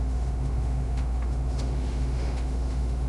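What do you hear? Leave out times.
A steady low hum with faint scattered clicks over it.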